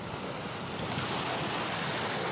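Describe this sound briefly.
Small waves breaking and washing up the beach from the Gulf of Mexico.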